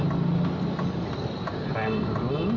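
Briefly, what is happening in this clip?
Steady low hum of a car's engine and tyres heard from inside the cabin while driving, with a few light clicks. Faint voices come and go.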